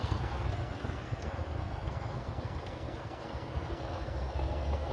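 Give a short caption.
Motorcycle engine running at low speed with a steady low rumble, under wind noise on the microphone from riding.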